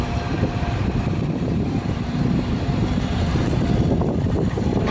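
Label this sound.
excavator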